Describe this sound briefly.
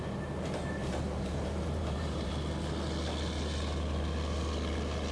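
Bangladesh Railway intercity coaches rolling past close by, wheels clicking over the rail joints.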